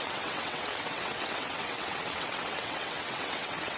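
Steady rain falling on a concrete rooftop terrace, an even, unbroken hiss.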